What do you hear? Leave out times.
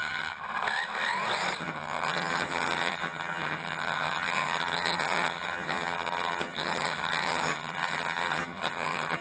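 Onboard sound of a Team Associated RC8.2e 1/8-scale electric buggy lapping a dirt track: a brushless motor whine that rises and falls with the throttle over dense drivetrain and tyre noise, with occasional short knocks from the chassis over bumps.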